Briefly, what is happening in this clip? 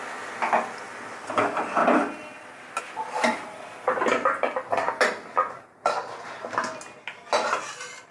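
A metal spatula scraping and knocking against a metal kadai and a steel serving bowl as cooked spinach with potatoes and fish head is scooped from pan to bowl, in an irregular run of clatters.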